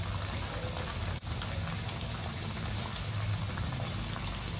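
Besan vadas deep-frying in hot oil in a kadai on a medium flame: the oil bubbles and sizzles steadily, with fine scattered crackles. One sharp click comes about one and a half seconds in.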